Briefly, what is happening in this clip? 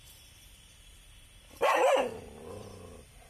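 A dog barking at a snake.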